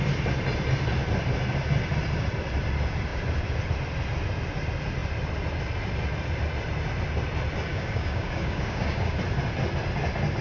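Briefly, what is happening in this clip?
Freight train wagons (tank cars, gondolas and hopper cars) rolling past, a loud, steady rumble of steel wheels on the rails.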